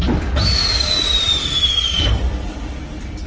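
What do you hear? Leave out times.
Electric train car with a low rumble and a falling whine.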